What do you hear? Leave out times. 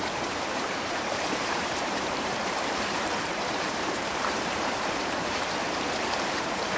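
Franconia Brook, an ice-choked mountain brook, running with a steady, even rush of water.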